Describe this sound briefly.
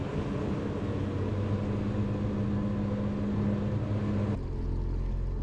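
Honda outboard motor running steadily, pushing the boat at trolling speed, its drone mixed with water washing along the hull.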